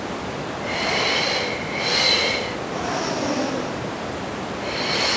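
A Pilates instructor's audible breathing through the saw exercise: two strong, hissing exhales back to back about half a second in, a short faint inhale, then another strong exhale near the end.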